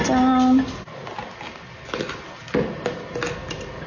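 Handling knock as a phone camera is turned to point down. Then about five light clicks and taps from things being handled on a plastic cutting board.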